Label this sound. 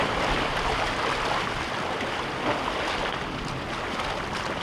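jet airliner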